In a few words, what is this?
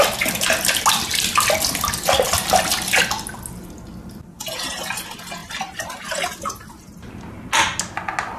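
pouring water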